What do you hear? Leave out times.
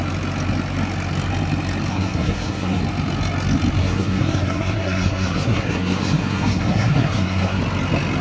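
Mahindra Arjun 555 DI tractor's four-cylinder diesel engine running steadily under load as it drives a rotary tiller through wet paddy mud. A few sharp knocks stand out.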